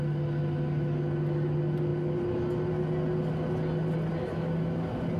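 Jet engines of a Boeing 737 airliner heard inside the cabin while taxiing: a steady engine hum of several held tones over a rushing drone.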